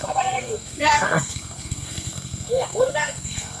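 Short snatches of people talking in the field, with a faint low hum underneath.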